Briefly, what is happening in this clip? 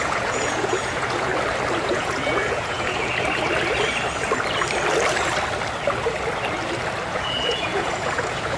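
Shallow creek water flowing steadily, with short high chirps now and then.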